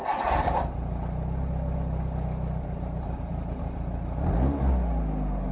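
A car engine running steadily with a deep, low hum, after a short noisy burst at the very start. The engine's pitch rises briefly, like a rev, about four and a half seconds in, then settles.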